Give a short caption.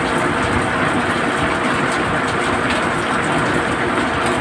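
Steady, even background hiss with a faint steady hum and a few faint ticks; no distinct event stands out.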